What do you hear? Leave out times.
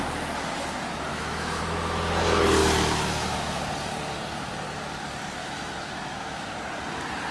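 Road traffic: vehicles passing one after another, each swelling and fading.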